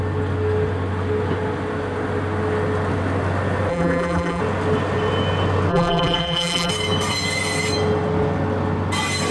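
A small diesel shunting locomotive moving a train of rail cars slowly past: a steady engine rumble with the running of steel wheels on the rails. High-pitched wheel squeal sets in about two-thirds of the way through and comes again near the end.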